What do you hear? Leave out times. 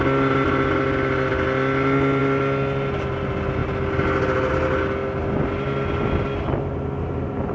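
Snowmobile engine idling.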